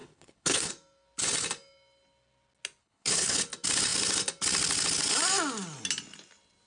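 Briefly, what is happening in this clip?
Cordless impact wrench undoing ATV wheel lug nuts: a few short bursts.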